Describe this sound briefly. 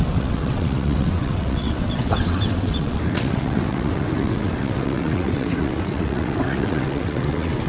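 Small birds chirping.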